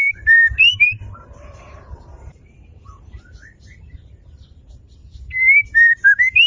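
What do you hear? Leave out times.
Female white-rumped shama (murai batu) calling.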